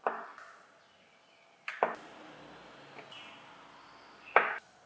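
A large kitchen knife chopping down through rolled dough onto the worktop: three short knocks, about two seconds apart.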